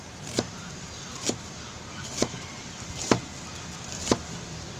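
Kitchen knife chopping an onion on a cutting board: five separate sharp knocks, about one a second.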